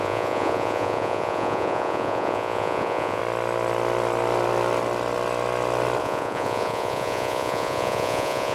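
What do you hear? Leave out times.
Small motorcycle engine pulling up a steep hill under load.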